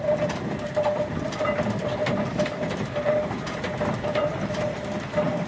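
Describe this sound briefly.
1912 McLaren steam road locomotive running at a slow pace.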